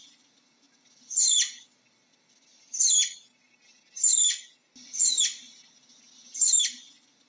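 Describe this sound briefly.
Flying squirrel calling.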